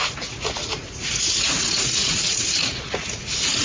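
Soft rustling and crinkling of a paper towel and the plastic sheeting under a wet watercolour board as the board's edge is blotted and the board is lifted, in a few faint swishes.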